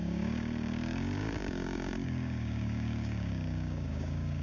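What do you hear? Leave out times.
Honda Transalp XL750's parallel-twin engine being ridden, its pitch rising and falling over and over as the throttle opens and closes and the gears change, over a steady hiss.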